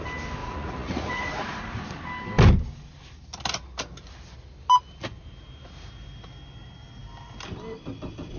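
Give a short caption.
Cabin sounds of a 2005 Subaru Legacy B4 before its engine is started.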